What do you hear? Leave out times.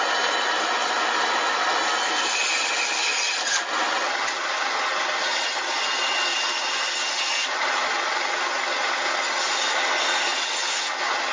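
Turning tool cutting wood on a lathe: a steady scraping hiss that changes abruptly several times.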